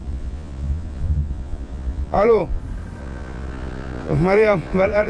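A man laughing into a phone in three loud bursts near the end, after one short voiced sound about halfway through, over a low, uneven rumble.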